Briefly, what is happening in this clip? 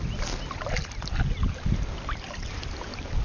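Kayak paddling on a river: the paddle blades dip and pull, water drips and trickles off them, and small splashes lap at the hull in a scatter of soft clicks. A low rumble of wind on the microphone runs underneath.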